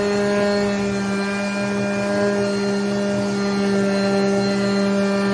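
Skil 280-watt orbital finishing sander running at a steady pitch as it sands plywood, with a vacuum cleaner hooked to its dust port also running.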